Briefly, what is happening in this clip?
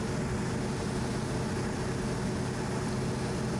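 Boeing 757-200 jet engines running steadily at idle as the aircraft taxis, heard from inside the cabin beside the wing: a level hum with a constant tone and no spool-up.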